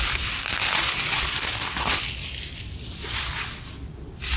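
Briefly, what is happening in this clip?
Dry grass stems crackling and rustling as a hand crushes and rubs a tuft of dry grass, in uneven bursts with short pauses.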